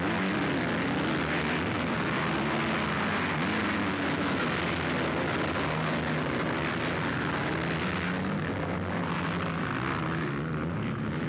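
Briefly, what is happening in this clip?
A pack of motocross dirt bikes at full throttle, several engines running together, their pitch rising and falling as the riders shift and work the throttle through the race start and the first corners.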